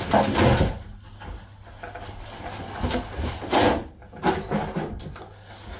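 A few sharp knocks and clunks of handling, the loudest about half a second in and again near three and a half seconds in, with a smaller clatter just after.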